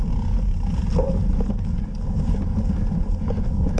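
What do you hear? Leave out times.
A cyclocross bike ridden hard over bumpy grass and mud, heard through an action camera's microphone. Steady wind buffeting and tyre rumble run under frequent rattling clicks and knocks from the bike.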